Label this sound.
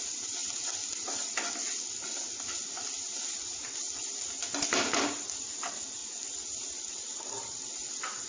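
stir-frying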